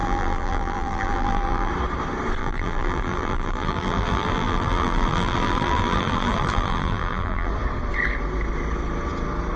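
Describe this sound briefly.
Racing go-kart engine at speed, its pitch climbing along the straights and falling as it slows for corners.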